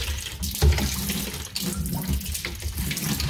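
Water from a homemade PVC hand pump's side outlet pouring and splashing into a bucket of water as the plunger is worked, with occasional low thuds.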